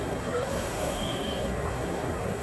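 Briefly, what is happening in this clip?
PCD drill in a machine drilling holes through a composite part.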